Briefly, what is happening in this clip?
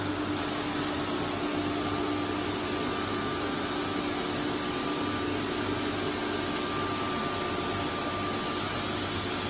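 CNC wood router with a saw-blade unit and dust extraction running, a steady loud machine noise.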